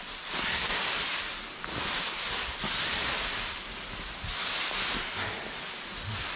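Dry hay rustling and crackling close to the microphone as it is pulled from a bale and gathered into an armload, in repeated surges about every couple of seconds.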